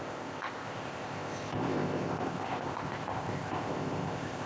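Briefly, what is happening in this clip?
Distant fireworks shells bursting.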